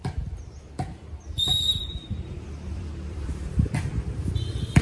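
Volleyball being struck several times, sharp slaps with the loudest near the end, with a short high whistle blast about two seconds in and another high tone shortly before the last hit.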